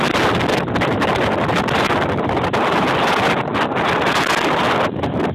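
Strong wind, around 50 miles an hour, buffeting the microphone: loud, continuous wind noise.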